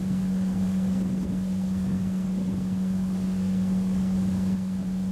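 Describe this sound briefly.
Motorboat engine running at a steady cruising speed, a constant drone that hardly changes, with wind on the microphone and rushing water.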